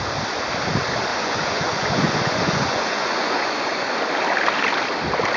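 Shallow river water running and rippling over stones, a steady even rush. Low puffs of wind on the microphone come and go in the first half.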